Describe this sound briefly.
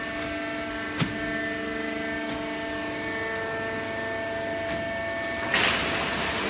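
Hydraulic horizontal baling press running.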